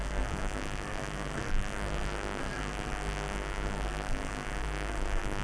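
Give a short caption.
Steady electrical mains hum: a low drone made of many even tones held at one unchanging pitch.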